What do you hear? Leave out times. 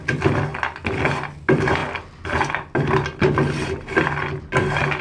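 Roasting peanuts being stirred with a wooden spatula in a metal pan: a busy rattle and scrape of nuts and wood against the pan.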